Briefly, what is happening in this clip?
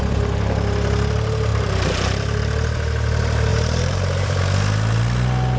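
Deutz three-cylinder diesel engine of a Gehl 4640 skid steer running.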